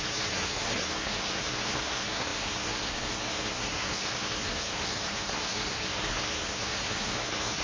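Hunter Low Profile 42-inch ceiling fan running at speed, a steady, even rush of air from its spinning blades with no audible motor hum or clicks.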